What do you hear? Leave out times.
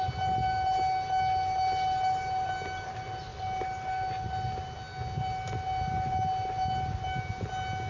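Japanese railway level-crossing alarm ringing continuously: one clanging tone repeating rapidly, the warning that a train is approaching the crossing.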